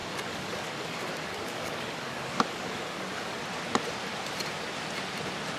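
Steady outdoor background hiss that cuts in abruptly from silence, with a few sharp ticks, the loudest about two and a half seconds in and another about a second and a half later.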